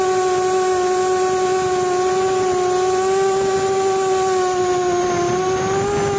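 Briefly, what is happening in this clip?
Motors and propellers of an Explorer LR FPV quadcopter whining.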